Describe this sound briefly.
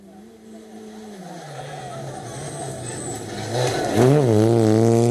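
Rally cars at full stage pace, passing one after another. Each engine revs up, its pitch climbing as the car accelerates, and gets loudest as it goes by. There are several separate passes in a row.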